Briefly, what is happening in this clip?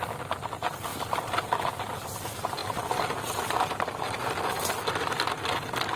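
Plastic toy dump truck pushed by hand over dry cracked earth and grass, its hard plastic wheels and body rattling and scraping without a break, with many small clicks.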